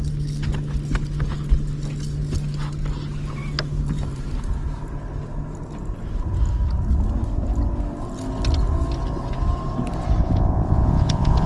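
Scattered light knocks and clicks of gear being handled on a fibreglass bass boat deck, over a low rumble. A steady low hum stops about three and a half seconds in, and a faint wavering tone comes in over the second half.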